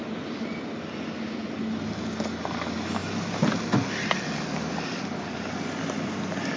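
Low, steady rumble of a freight train moving away after passing the grade crossing, with wind on the microphone. A few light clicks come about two to four seconds in.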